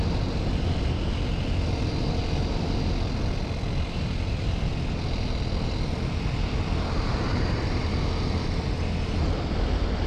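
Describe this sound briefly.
Steady wind rush on the microphone over the TVS Apache RTR 200 4V's single-cylinder engine running at a steady highway cruise.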